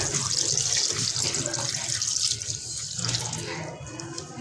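Milk pouring in a steady stream into a pan of boiled carrot pieces, splashing. The stream thins and stops about three seconds in.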